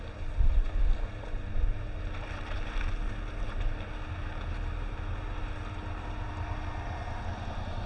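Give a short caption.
Wind buffeting a side-mounted camera microphone over the low rumble of a 2006 Nissan Pathfinder crawling along a dirt trail, its tyres crunching over gravel and rock now and then.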